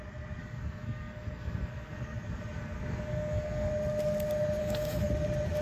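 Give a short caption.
Electric locomotive and a long container freight train passing close by with a steady low rumble.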